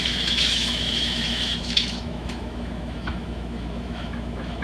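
Kitchen sink tap running while hands are washed under it, shut off about two seconds in with a click; a few faint clicks follow.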